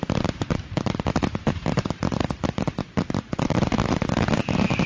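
A string of firecrackers going off in a rapid, continuous crackle of bangs, with a falling whistle near the end.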